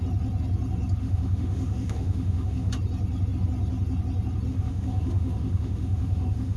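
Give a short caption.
Car engine idling, heard inside the cabin as a steady low rumble, with a few faint clicks.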